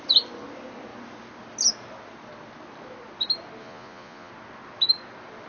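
Yellow-fronted canary mule (a hybrid finch) giving short, sharp chirps: four calls about one and a half seconds apart, several of them doubled.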